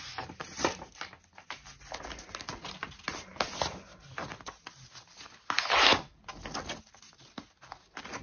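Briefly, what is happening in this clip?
A sheet of printing paper being folded in half and creased by hand: a run of short rustles and rubbing strokes along the fold.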